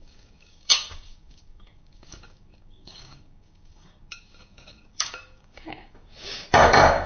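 Dishware and utensil clatter as sticky batter is scraped with a metal spoon from a glass mixing bowl into a metal baking pan: a few sharp clinks scattered through, then three loud clanks close together near the end.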